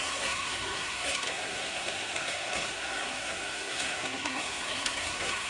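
Atomic U300 3D printer printing, its stepper motors whining in short steady tones that switch on and off as the print head changes moves, over a constant fan hiss and light ticking.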